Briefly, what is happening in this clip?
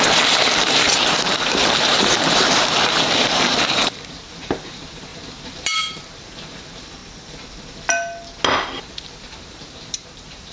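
Soybean meat, onion and carrot sizzling and bubbling in sauce in a wok while being stirred with a spatula.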